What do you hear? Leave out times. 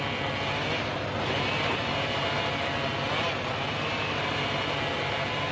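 Homemade circular saw rig running steadily while its blade saws through mahogany timber.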